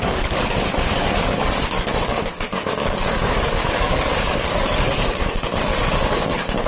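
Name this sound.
firecrackers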